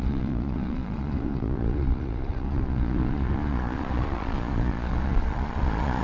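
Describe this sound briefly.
Steady rumble of wind on the microphone and road noise while riding a bike along a road.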